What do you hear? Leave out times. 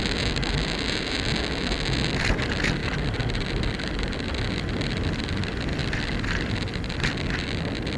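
Steady rush of wind on a bicycle camera's microphone with tyre noise on the road as the bike rides along, broken by a few sharp knocks.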